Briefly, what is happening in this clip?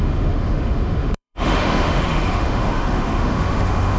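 Steady road and engine noise of a 2008 Volvo XC90 driving, heard from inside the car.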